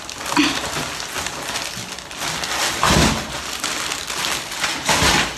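Handling noises close to the microphone: rustling and crinkling with a few knocks, the loudest a thump a little before three seconds in.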